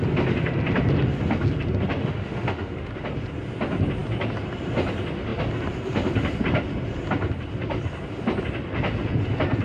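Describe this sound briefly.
A train running, heard from inside the carriage: a steady rumble with frequent clicks and clatter of the wheels over the rail joints.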